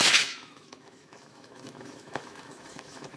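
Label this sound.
rifle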